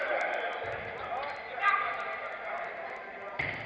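Players' voices calling out across an indoor football hall, with reverberation, and a loud shout about two seconds in. A short thud, like a ball being kicked, comes near the end.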